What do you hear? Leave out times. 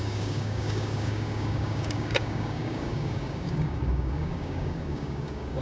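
Steady low rumble of a car's engine and tyres heard from inside the moving car, with a few faint ticks.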